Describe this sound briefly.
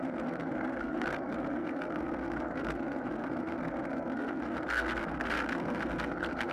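Steady rush of wind and road noise on a camera riding on a racing bicycle in a moving pack.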